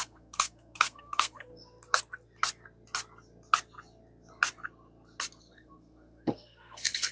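A small pump spray bottle of stain misting a paper page: about ten quick sprays, roughly two a second, then a softer, longer hiss near the end.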